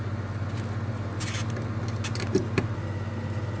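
Electrode lead plugs clicking into the output sockets of a TENS unit, a few short clicks about one and a half seconds in and again between two and three seconds in, over a steady low hum.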